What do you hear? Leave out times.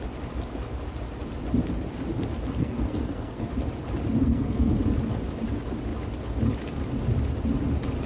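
Steady rain falling during a thunderstorm, with thunder rumbling in several swells.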